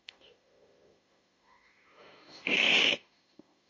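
A single short, loud burst of noise close to the microphone, lasting about half a second, about three seconds in; the rest is nearly quiet.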